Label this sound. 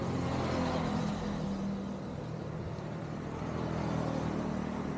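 road traffic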